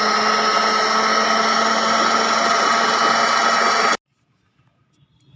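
Electric food processor (chopper) running steadily with a whine as it chops moong and mash dal in its bowl, then switched off about three and a half seconds in, stopping abruptly.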